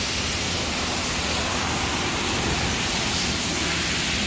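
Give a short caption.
Pressure washer wand spraying water onto a car, a loud steady hiss of spray with a steady machine hum underneath.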